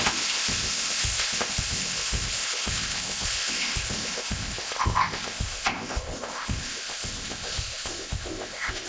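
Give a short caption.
Spice-coated sardines sizzling as they shallow-fry in coconut oil in a nonstick pan, with a steel ladle scraping and turning them.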